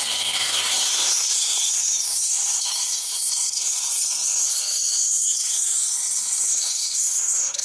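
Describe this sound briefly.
Veritas 3/8" dowel maker cutting a chinaberry blank spinning on a wood lathe at about 3,000 RPM: a loud, shrill squeal whose pitch wavers and glides up and down as the cutter is fed along the blank.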